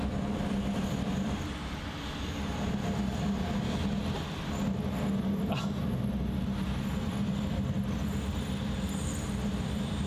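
A van's brakes grinding badly as it is driven and braked, heard from inside the cab as a steady low grinding drone over road and engine noise; the grinding is the sign of a brake fault.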